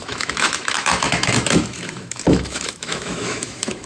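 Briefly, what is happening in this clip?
Clear plastic bag crinkling and rustling as it is handled and lifted out of a cardboard box.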